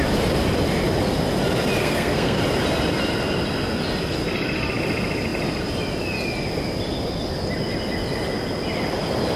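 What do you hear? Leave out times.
Outdoor ambience.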